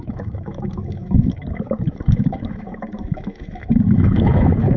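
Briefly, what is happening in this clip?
A scuba diver breathing underwater through a regulator.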